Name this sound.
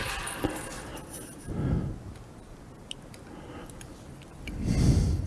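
wood lathe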